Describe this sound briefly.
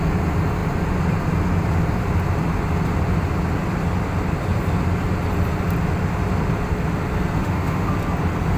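Airbus A320neo cabin noise in flight, heard inside the cabin at a window seat: a steady low rumble of engines and airflow with an even hiss above it, during the descent.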